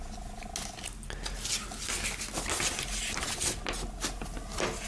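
Paper being handled: a folded poster taken out and opened up by hand, with irregular rustles and crackles of the paper.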